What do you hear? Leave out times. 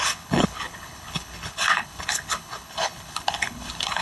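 Scratching and small clicks of a cardboard cosmetics carton being pried and cut open with a pointed tool.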